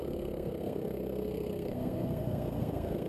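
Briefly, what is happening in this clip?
A rental go-kart's small engine running under way throughout. Its note slowly rises and falls with the throttle.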